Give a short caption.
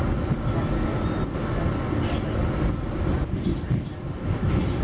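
R46 subway car heard from inside, pulling out of a station and running through the tunnel: a steady loud rumble of steel wheels on rail.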